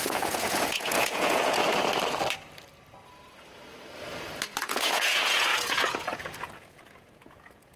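Car tyre rolling over and crushing a giant Chupa Chups lollipop in its plastic wrapping: crackling and crunching of plastic and candy with sharp cracks, heard twice, each time for about two seconds.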